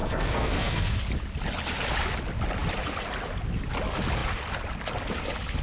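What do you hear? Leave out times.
Shallow river water splashing and sloshing around a person's legs as they wade in rubber waders, with wind rumbling on the microphone.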